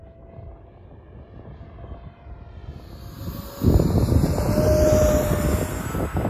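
Electric ducted fan of a Freewing Hawk T1 RC jet whining, faint and distant at first. From about three and a half seconds in it turns suddenly much louder as the jet runs along the runway at high power, with a high hiss and a heavy low rumble, easing off near the end.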